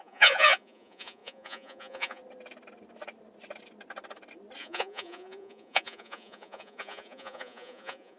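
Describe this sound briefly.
Scattered light clicks, knocks and scrapes of a paintbrush and wooden stair boxes being handled while the boxes are brushed with paint.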